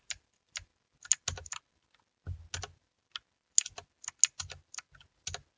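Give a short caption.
Typing on a Redragon mechanical keyboard.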